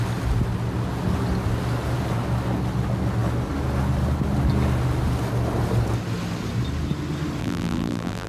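Sea waves washing against a rocky shore, with wind buffeting the microphone, over a steady low hum that fades in and out.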